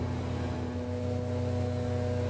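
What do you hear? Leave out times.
Steady, loud mechanical drone of a running machine, holding several steady tones over a strong low hum.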